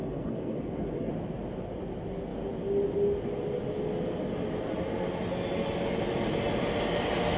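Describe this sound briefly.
Greater Anglia Class 720 electric multiple unit approaching slowly over junction pointwork: a steady rumble of wheels on rail that grows gradually louder.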